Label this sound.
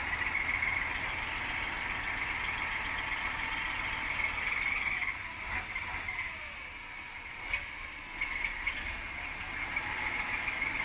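truck engine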